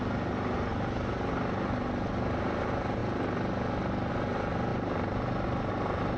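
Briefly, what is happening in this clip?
ATV engine running steadily at cruising speed, its pitch and loudness holding even throughout.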